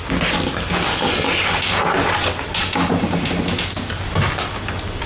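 A cardboard burger box being opened and handled, then a fried chicken burger bitten into and chewed, with many small clicks and rustles.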